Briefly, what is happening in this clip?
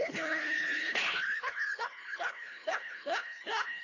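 Laughter.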